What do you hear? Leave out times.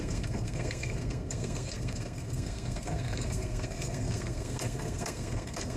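A car or truck driving, heard from inside the cab: a steady low rumble of engine and tyres.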